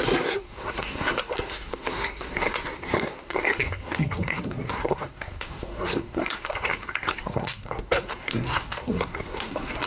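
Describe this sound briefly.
Close-up eating sounds of fresh strawberries with whipped cream being bitten and chewed: juicy crunches and wet mouth smacks in an irregular stream.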